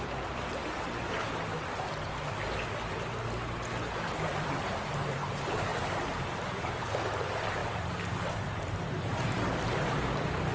Allée de Barcelone, Toulouse, France - water Sound Lock Boat
water Sound, Lock, trafic Sound road